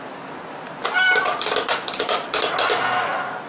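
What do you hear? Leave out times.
Cat batting at a small toy box.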